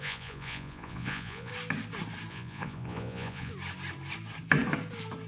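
A wet tissue rubbed over a hard table top in repeated wiping strokes, with one sharp knock about four seconds in.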